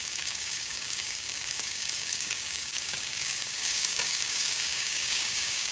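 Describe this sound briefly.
Sliced bell peppers and onions sizzling in a cast-iron skillet, a steady hiss with a few light clicks.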